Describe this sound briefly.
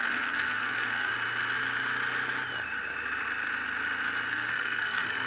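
Motorcycle engine running under way, heard from the bike itself with steady wind rush over the microphone. The engine note drops and picks up again several times, as with gear changes.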